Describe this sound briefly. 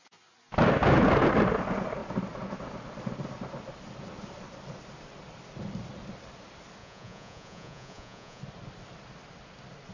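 Thunder.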